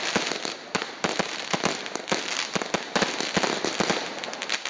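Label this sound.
fireworks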